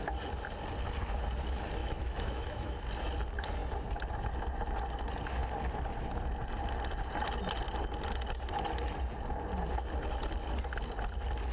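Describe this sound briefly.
Mountain bike riding fast down a rough dirt trail, heard from a camera mounted on the rider or bike: a steady, loud rumble of wind and tyres on the dirt, with frequent small knocks and rattles from the bike over the bumps.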